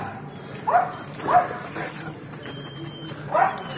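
A dog barking in short, high yaps, each falling in pitch: three in quick succession, a pause of about two seconds, then two more near the end.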